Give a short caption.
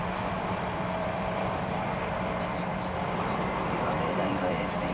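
Keio 1000 series electric train heard from inside the car while running between stations.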